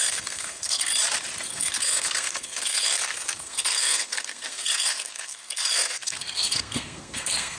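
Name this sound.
skis on snow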